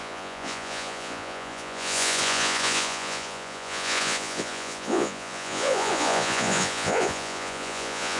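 Rustling in dry leaves and tent nylon, coming in bouts. Short wavering vocal sounds come in the middle, a few rising and falling glides.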